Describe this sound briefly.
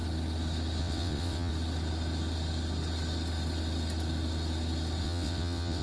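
Borewell drilling rig running steadily while drilling: a loud, constant low engine drone with a steady hiss over it as water and rock cuttings are blown up out of the bore.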